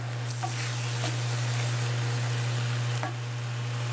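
Cubes of beef chuck sizzling as they sauté over high heat in an enamel-lined pan, stirred with a few clicks of the spoon against the pan, over a steady low hum.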